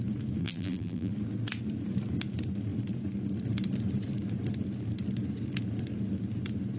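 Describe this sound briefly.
Irregular sharp crackles and clicks over a steady low hum.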